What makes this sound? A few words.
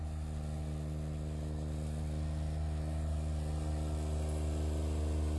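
harvester engine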